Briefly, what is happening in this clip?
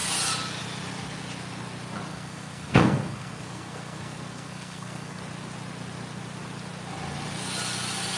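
Corded circular saw cutting lumber, four separate cuts.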